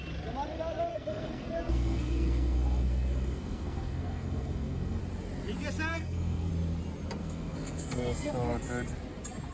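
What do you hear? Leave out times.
Bus stand din: diesel bus engines running.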